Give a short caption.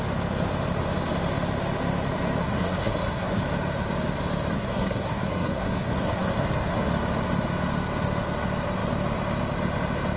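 Vohl VL-350 loader-mounted snow blower running and throwing snow, its 350 hp John Deere diesel driving the impeller, together with the CAT 950E wheel loader's diesel engine. A steady, heavy drone with a rushing hiss of blown snow over it.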